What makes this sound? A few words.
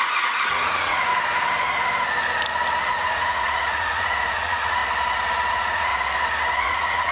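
motorcycle engine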